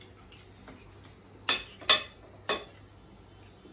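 Cutlery clinking against a plate of rice as the men eat: three sharp clinks in just over a second, near the middle, with a few fainter taps around them.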